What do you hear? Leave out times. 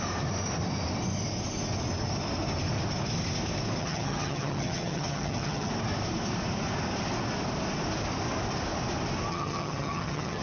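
Mine-train roller coaster running on its track, heard from aboard: a loud, steady rumble and clatter of the wheels on the rails.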